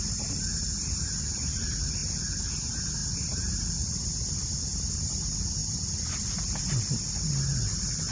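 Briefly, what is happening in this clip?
Loud, steady, unbroken insect chorus with a high, shrill pitch. A few faint chirping calls come and go underneath.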